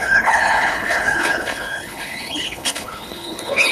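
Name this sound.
rooster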